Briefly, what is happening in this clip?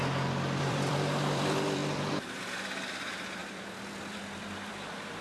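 Road traffic.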